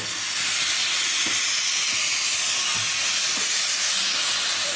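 Steam locomotive venting steam, a steady loud hiss.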